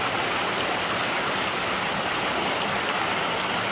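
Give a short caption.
Shallow mountain stream rushing over rocks: a steady, even rush of water.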